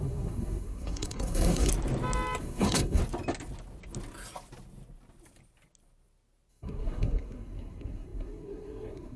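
Dash-cam recording of a car driving, with a cluster of sharp knocks and bangs about two seconds in and a short tone among them. The sound fades out around six seconds, and after a moment's silence a second stretch of car driving noise begins.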